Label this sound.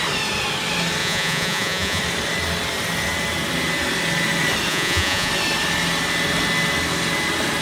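robot vacuum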